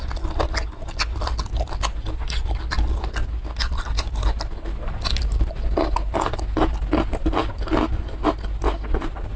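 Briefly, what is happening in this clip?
Close-miked chewing.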